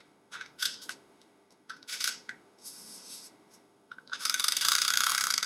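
Handheld tape runner laying adhesive on paper card stock: a few short clicks and scrapes, then a longer continuous rasp of about two seconds near the end as it is drawn along the paper.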